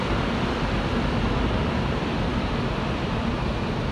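Steady running noise of a Concarril NS-88 rubber-tyred metro train travelling between stations: an even rush and rumble heard inside the passenger car.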